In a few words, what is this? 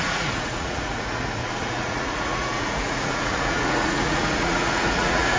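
car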